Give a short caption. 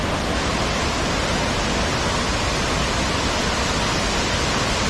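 A large waterfall in full monsoon flow: a steady, loud rush of falling water.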